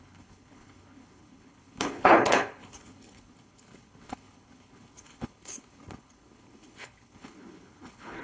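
Bare fibreglass circuit boards handled in the hands: a loud brief scraping rub about one and a half seconds in, then a few light clicks and taps.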